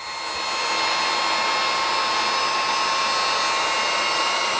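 Wagner Furno 500 heat gun switched on, its fan spinning up over the first second and then running steadily with a whine over the rush of hot air, as it shrinks heat-shrink tubing over a soldered wire joint.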